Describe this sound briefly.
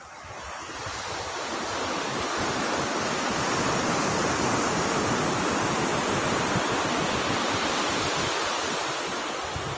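Sea surf.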